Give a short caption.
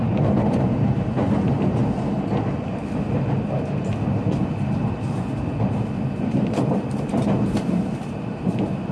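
Joetsu Shinkansen train heard from inside the passenger car as it runs: a steady low rumble with scattered clicks.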